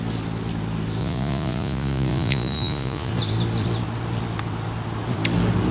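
Rufous hummingbirds' wings humming as they hover close in, with a few short high chirps and sharp ticks among them.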